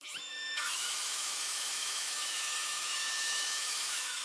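Table saw fitted with a dado stack switching on and quickly coming up to speed, then running with a steady whine. A steady rushing hiss joins it just under a second in.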